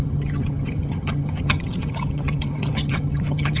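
Close-miked chewing of soft green apple gummy candies, with irregular wet mouth clicks over a steady low hum.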